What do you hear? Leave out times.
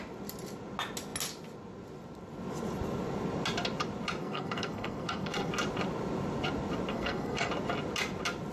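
Hand tools clinking and clicking against metal parts under a car, in irregular sharp taps and short clusters, over a steady background hum.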